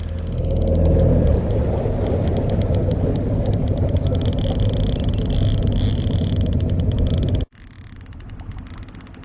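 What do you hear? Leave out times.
Outboard motor of a trolling fishing boat running.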